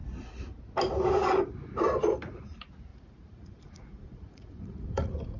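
Two short scratchy sounds about a second apart, then a single sharp click of a metal spoon against the ramen bowl a little after four and a half seconds in.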